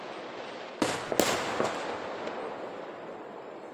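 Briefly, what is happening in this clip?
Aerial fireworks display: shells bursting in the sky as a series of sharp booms at uneven intervals, sometimes several in quick succession. Each boom trails off into a long, fading rumble.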